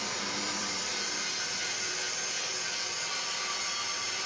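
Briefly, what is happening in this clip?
Angle grinder cutting into metal: a steady high whine over the hiss of the disc on steel.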